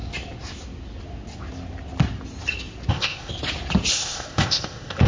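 Basketball bouncing on a hard court: five sharp bounces from about two seconds in, under a second apart, with a short scuffing hiss about four seconds in.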